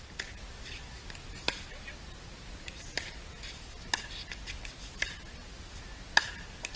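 Pickleball paddles striking the plastic ball in a rally: sharp, hollow pops roughly once a second, the loudest near the end.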